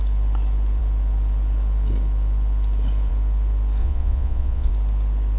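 A few faint computer mouse clicks, scattered and some in quick pairs, over a steady low hum.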